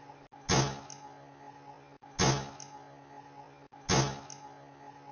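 Three sharp cracks about 1.7 s apart, each ringing briefly, from a small chamber where a spark electrode fires into an oxyhydrogen (HHO) and air mix. A steady electrical hum runs underneath.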